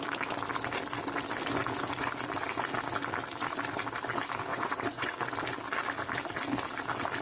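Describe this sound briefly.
A pot of sinigang soup boiling, with a steady bubbling and popping throughout; the soup is cooked and ready.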